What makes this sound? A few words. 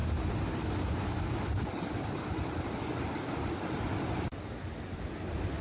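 stream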